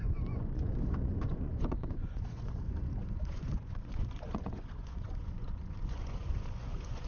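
Wind buffeting the microphone, with a plastic bag of bait rustling and crinkling as it is handled, from about two seconds in.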